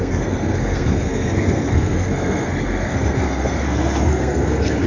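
Ocean surf breaking and washing up a sandy beach, with wind on the microphone adding a steady low rumble.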